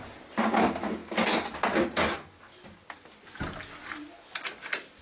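Knocks and scraping from a front-loading washing machine being handled into place on a tiled floor. The loudest are in the first half. A few lighter, sharp clicks follow.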